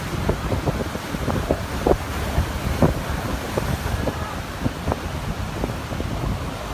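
Strong wind blowing on the microphone, a low rumble with frequent brief pops, over the wash of breaking surf.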